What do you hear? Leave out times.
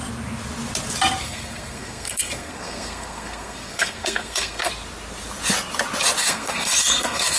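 Old Hangzhou single-cylinder horizontal diesel engine being hand-cranked from cold after long storage, a few scattered clanks.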